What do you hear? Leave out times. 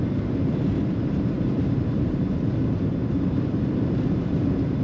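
Airliner cabin noise while the plane taxis: a steady low rumble from the jet engines and airflow, with a faint steady whine.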